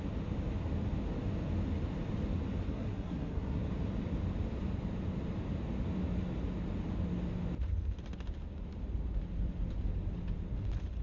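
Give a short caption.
Airbus A320 heard from inside the cabin: steady engine and airflow noise.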